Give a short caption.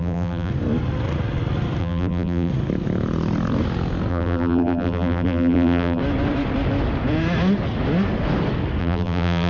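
Dirt bike engine under way on a trail, revving up and falling back again and again as the rider works the throttle and gears.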